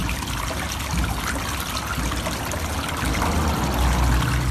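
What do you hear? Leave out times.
Water trickling and splashing steadily down a small rock waterfall feature into a pond.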